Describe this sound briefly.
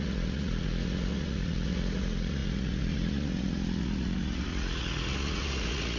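BMW S1000RR inline-four engine running in neutral through a short titanium aftermarket exhaust with its dB-killer baffle removed, loud and steady.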